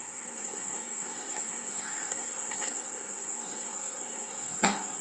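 Crickets trilling steadily, a high-pitched continuous trill. One sharp knock near the end.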